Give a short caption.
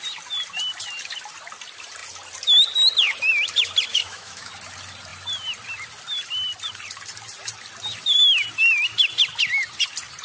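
Oriental magpie-robin singing.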